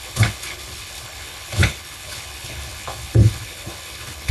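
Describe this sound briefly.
Kitchen knife cutting through a peeled sweet potato and knocking on a wooden cutting board.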